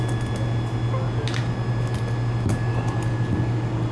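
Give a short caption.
Scattered light clicks and taps.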